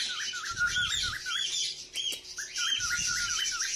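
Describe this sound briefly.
Caged pet birds chirping and squawking in fast, evenly repeated trills, phrase after phrase with short breaks between. A few dull low thumps come in between.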